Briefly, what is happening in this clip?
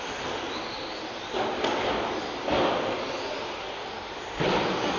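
Electric 1:10 RC touring cars with 17.5-turn brushless motors racing: a high motor whine that rises and falls as the cars speed up and brake.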